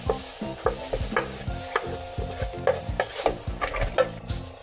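Wooden spatula scraping and knocking against a frying pan as sautéed onions are pushed out into a bowl, with irregular sharp taps over a light sizzle from the hot pan. The sizzle dies away near the end as the pan is tipped up off the heat.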